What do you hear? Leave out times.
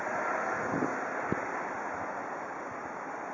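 Wind blowing across the microphone.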